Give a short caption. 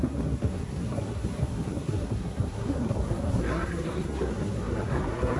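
Strong, gusty storm wind from Hurricane Eta buffeting the phone microphone, with breaking surf underneath.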